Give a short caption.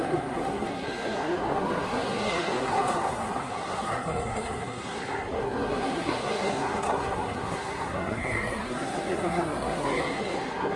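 Double-stack container train's well cars rolling past: steady noise of steel wheels on rail, with brief high-pitched wheel squeals coming and going.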